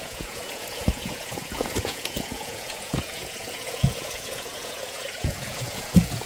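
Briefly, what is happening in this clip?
Water trickling, with scattered low thumps at irregular intervals.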